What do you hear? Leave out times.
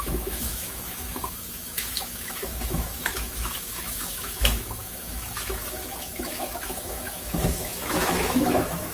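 Kitchen tap running water into a sink.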